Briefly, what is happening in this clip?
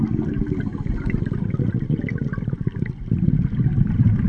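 Scuba exhalation bubbles gurgling out of a regulator, heard underwater.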